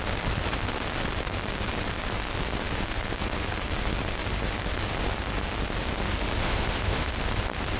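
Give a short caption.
Steady hiss with scattered sharp clicks: the background noise of a silent newsreel film transfer that has no soundtrack.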